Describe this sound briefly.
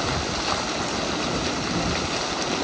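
Hot volcanic mud pot bubbling steadily, a continuous watery gurgle and hiss.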